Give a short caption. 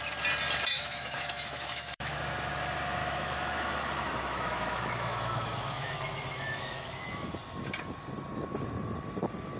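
Massey Ferguson tractor engine working steadily under load while pulling a combination cultivator through dry soil.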